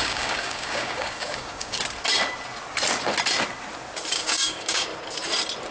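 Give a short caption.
Pop-up canopy's folding frame clacking as it is pulled open and its legs raised and locked: about eight sharp knocks and clicks at irregular intervals.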